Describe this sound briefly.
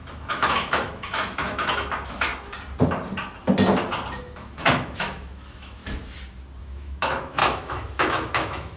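Metal-framed glass sliding door being worked during fitting: rapid clicking, knocking and rattling of the frame and a hand tool against it, in several bursts, over a steady low hum.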